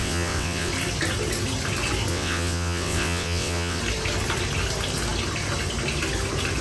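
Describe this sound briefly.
Hot-spring water running steadily from a spout into a bath, a continuous splashing flow.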